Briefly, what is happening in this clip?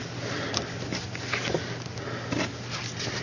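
Photo prints being handled and leafed through by hand: a string of light papery rustles and clicks.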